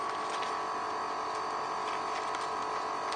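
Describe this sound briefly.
Steady machine hum with several close tones, with a few faint clicks from gloved hands handling plastic cable ties.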